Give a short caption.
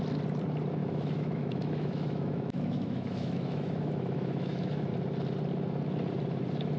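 Boat motor running steadily at an even pitch, a constant low hum.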